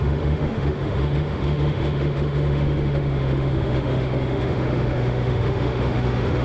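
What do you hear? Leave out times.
Valmet tractor's six-cylinder diesel engine running at a steady low speed as the tractor moves slowly, a deep even drone with no revving.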